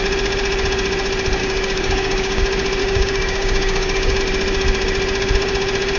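Small fishing boat's motor running steadily at trolling speed: a constant hum over a low, uneven rumble.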